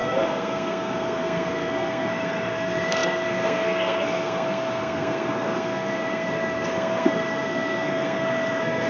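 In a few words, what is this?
machinery hum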